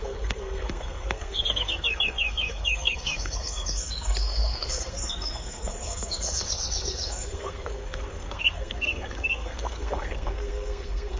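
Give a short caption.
Wild birds singing.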